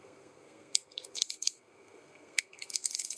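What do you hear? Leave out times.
A wooden rolling pin clicking and scraping against a nonstick pan's round mould as it presses and circles batter: a few sharp clicks.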